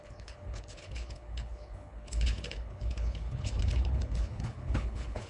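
A cat crunching dry kibble: irregular small clicky crunches, coming thicker about halfway through and again a little later, over a low rumble.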